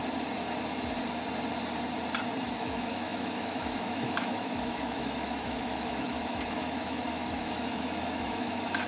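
Steady low mechanical hum of a running kitchen appliance or fan, with a few faint clicks scattered through it.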